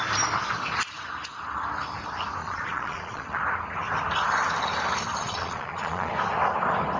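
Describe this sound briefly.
A Harley-Davidson motorcycle with an Evolution V-twin engine, running out of sight as it rides around the block, its sound swelling and fading.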